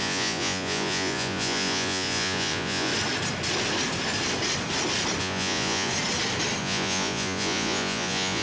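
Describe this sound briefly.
Freight container train rolling past, its wagon wheels clattering over the rail joints in a quick run of clicks.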